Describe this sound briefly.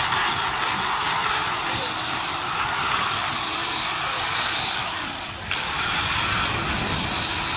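Wood being power-sanded. A drill fitted with a sanding pad runs against the wood with a wavering whine.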